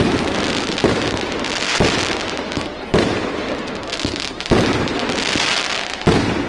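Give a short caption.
Fireworks going off at close range.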